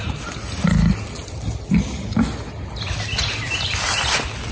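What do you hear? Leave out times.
Pigs grunting over and over in short low grunts while they root and forage, with crackling from dry leaf litter in between.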